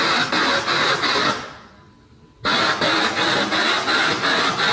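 SB7 spirit box sweeping rapidly through radio stations: a rhythmic hiss of static chopping about four times a second. The static fades out about one and a half seconds in, then cuts back in abruptly about a second later.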